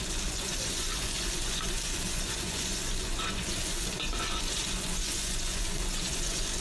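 Sliced garlic, shallots and bird's eye chillies sizzling in hot oil in a wok as a spatula stirs them, the aromatics being fried until fragrant. A few short knocks of the spatula against the wok, the sharpest about four seconds in.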